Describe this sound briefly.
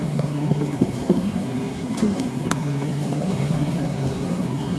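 Rally car's engine droning at steady revs, heard from inside the cabin while driving fast on a rough gravel track, with scattered knocks and rattles from the road.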